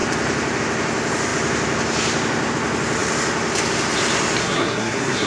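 Concrete mixer's engine running steadily at a constant speed.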